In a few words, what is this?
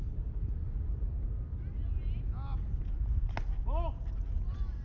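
wind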